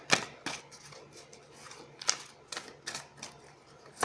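A deck of tarot cards being shuffled by hand: scattered sharp clicks and slaps of cards, turning into a quicker run of clicks near the end.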